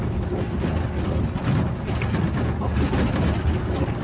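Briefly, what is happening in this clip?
Interior noise of a moving bus heard from the driver's seat: a steady low engine drone with road noise and occasional short knocks.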